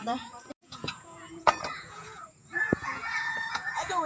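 Chickens clucking and calling, with a held high call in the last second or so, mixed with people's voices and a few sharp clicks.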